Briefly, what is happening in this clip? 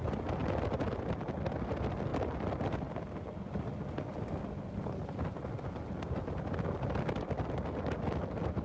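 Tiller-steered outboard motor on a small aluminium boat running flat out on a top-speed run, the boat picking up speed.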